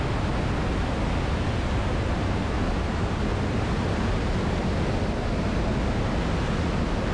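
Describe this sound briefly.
Trümmelbach Falls' glacial meltwater crashing down through its rock gorge.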